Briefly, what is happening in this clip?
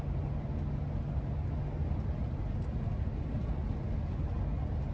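Steady road and engine rumble inside the cab of a 2001 Ford E-350 camper van on the move.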